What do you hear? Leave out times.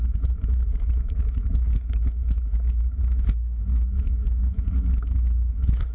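Ride noise from a bike-mounted camera on a dirt singletrack: a steady low rumble of wind and vibration, with small rattles and clicks as the bike rolls over the ground.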